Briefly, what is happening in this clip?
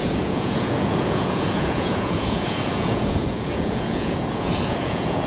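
Airplane engine noise, a steady, even rumble.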